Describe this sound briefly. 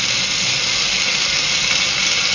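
Vermicelli pakoda batter deep-frying in hot oil in a small pan: a loud, dense sizzle of bubbling oil around the freshly dropped pieces.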